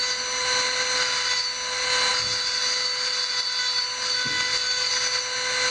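Small handheld rotary tool running with a steady whine, its thin engraving bit cutting a design into the surface of a black cup.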